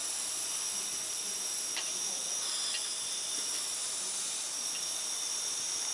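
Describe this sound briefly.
Compressed air hissing steadily from a blow gun into a pulse jet engine's intake, the starting air used before the engine fires.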